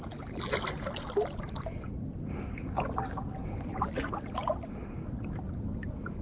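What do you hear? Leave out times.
Water gurgling and lapping, with scattered small clicks and short chirps.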